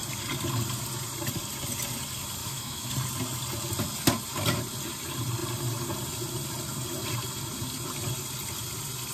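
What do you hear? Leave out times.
Kitchen tap running steadily into a sink during hand dishwashing, with a few clinks of dishes and utensils.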